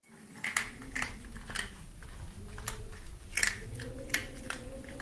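Cat crunching dry kibble from a bowl: irregular faint crunches and clicks, with a faint steady hum underneath.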